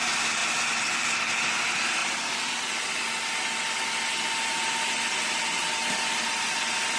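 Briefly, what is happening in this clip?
Electric food processor switching on and running steadily, blending a chocolate mixture.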